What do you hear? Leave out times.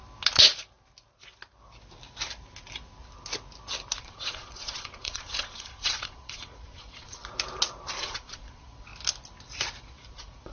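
Clear slime with glitter being squished, folded and stretched by hand, giving irregular runs of small wet crackles and pops.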